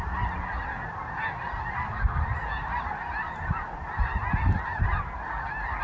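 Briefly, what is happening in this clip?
A large migrating flock of snow geese passing overhead, many birds honking at once in a dense, unbroken chorus.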